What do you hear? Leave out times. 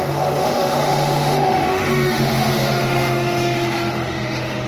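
Race jet boat's engine running hard at high revs.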